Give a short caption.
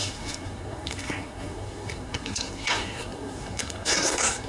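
Close-up chewing and mouth sounds of a man eating chicken curry by hand.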